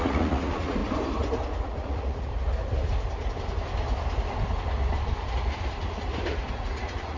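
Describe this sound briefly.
A train running past at speed, its wheels clattering rapidly over the rails.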